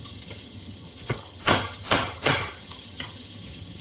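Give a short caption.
Brussels sprouts frying in a pan with a steady sizzle.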